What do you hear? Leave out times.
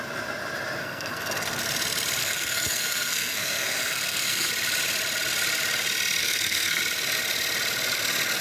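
Wood lathe running while a flat scraper cuts the face of a spinning wooden tray: a steady hissing scrape of steel on wood, broken by several short pauses when the tool eases off.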